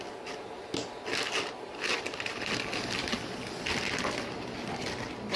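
Small hard-plastic Playmobil toy parts being handled: a scatter of light clicks and short rustles, the strongest about a second and a half, two, four and five and a half seconds in.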